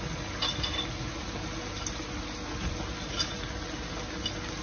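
Seafood paella simmering in a wide pan over a gas burner: a soft, steady bubbling hiss, with a few faint clicks of clam shells being set into the rice.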